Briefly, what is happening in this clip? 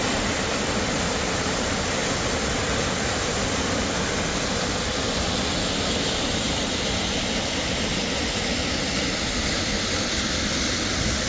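Water rushing steadily down a small river cascade that is partly buried under snow and ice.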